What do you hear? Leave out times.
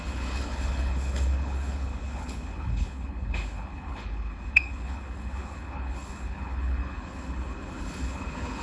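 Geiger counter ticking sparsely as it counts a rose quartz block held against it.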